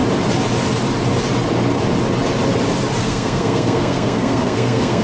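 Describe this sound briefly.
Steady machinery hum and rumble that holds at an even level, with no distinct knocks or bursts.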